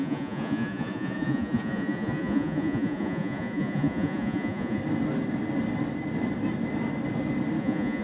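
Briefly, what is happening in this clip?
Boeing 747 jet engines spooling up to takeoff thrust, heard inside the cabin during the takeoff roll.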